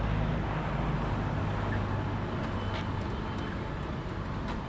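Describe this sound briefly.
Road traffic.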